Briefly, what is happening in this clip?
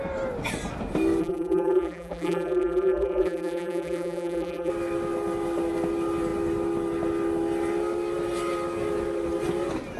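Chime steam whistle of a 4-4-0 steam locomotive sounding several notes at once.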